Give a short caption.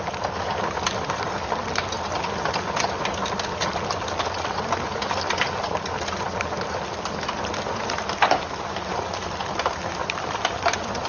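Rain falling steadily alongside a crackling wood fire: an even hiss of rain with frequent small crackles and a few louder pops from the fire.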